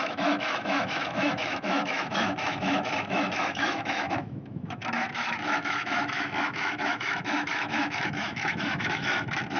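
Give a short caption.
A metal rod scraped rapidly back and forth across a wooden stake driven into wet sand, a continuous scraping broken by three short pauses. The vibration is made to coax sea worms (sasing) up out of the sand, with no need to dig.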